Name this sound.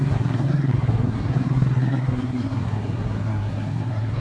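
engine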